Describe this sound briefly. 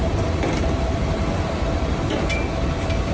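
Steady low rumble of outdoor background noise with a faint steady hum, and a few light clicks and taps scattered through.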